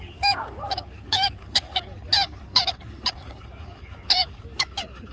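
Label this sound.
dog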